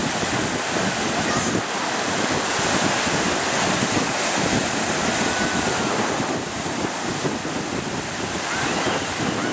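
Ocean surf breaking and washing in the shallows, a steady rushing wash, with wind buffeting the microphone.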